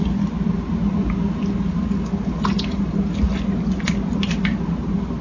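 A spoon stirring shredded chicken into a steel pot of broth: scattered wet splashes and light clicks against the pot, over a steady low hum.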